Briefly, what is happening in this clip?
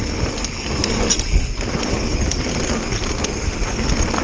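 Mountain bike riding fast down a dirt trail: knobby tyres rumbling over packed dirt with the frame and parts rattling and clicking.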